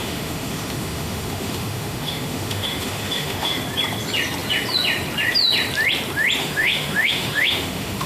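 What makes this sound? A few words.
songbird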